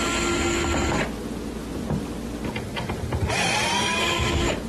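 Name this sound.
cordless screwdriver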